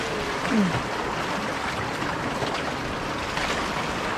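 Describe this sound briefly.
Surf washing and splashing against the boulders of a rock jetty, a steady rush of sea noise.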